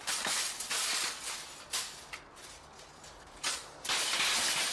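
Shopping cart being handled: several sharp knocks and two longer stretches of rattling, one about a second in and one near the end.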